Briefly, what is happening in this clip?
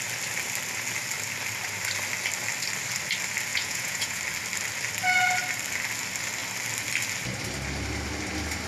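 Vegetable curry sizzling in a hot wok, a steady hiss.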